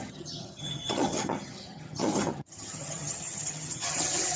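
Knocks and clatters of fish being washed by hand in a ceramic bowl. After a sudden cut, a steady high sizzling hiss follows as onions and green chillies fry in an iron wok under a stirring spatula.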